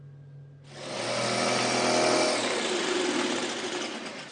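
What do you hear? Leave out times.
Bosch jigsaw cutting a wooden board.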